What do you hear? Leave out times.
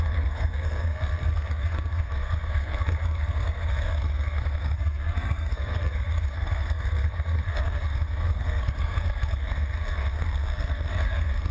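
Rushing wind buffeting the microphone of a handlebar-mounted camera on a road bike descending at high speed: a loud, steady, deep rumble with a hiss above it.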